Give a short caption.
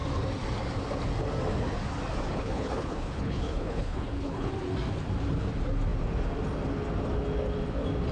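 Steady low rumble of the tower ride running with the rider aboard, with faint voices in the background.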